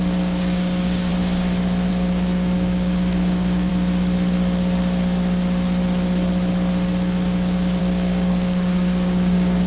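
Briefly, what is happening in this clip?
Steady electrical mains hum with a faint hiss underneath, at an unchanging level.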